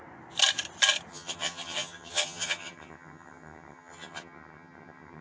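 A quick run of light, sharp clicks and clatters, about a dozen in two and a half seconds, then two fainter ones about four seconds in: a hard plastic R&T toilet fill valve being picked up and handled.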